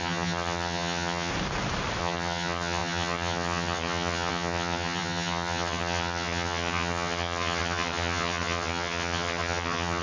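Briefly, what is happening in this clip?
Heavy rain pouring steadily onto banana and palm leaves, a dense even hiss.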